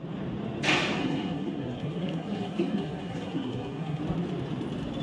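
Steady room tone of a large hall: an even low hum and hiss with no clear voices, cutting in after a brief dropout, with a short hiss about a second in.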